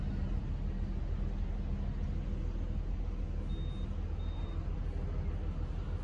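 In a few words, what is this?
vehicle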